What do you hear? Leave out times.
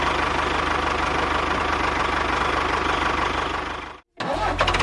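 An engine running steadily with a low, fast chugging beat.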